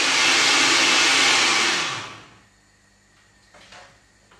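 Countertop blender running at full speed, puréeing tomatoes. It is switched off about two seconds in and the motor winds down, followed by a couple of faint knocks.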